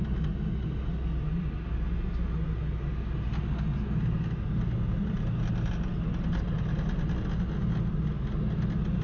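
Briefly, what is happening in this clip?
Car engine and tyre noise heard from inside the cabin while driving along at a steady low speed: a continuous low rumble.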